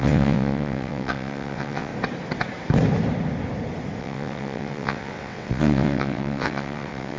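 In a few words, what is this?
fireworks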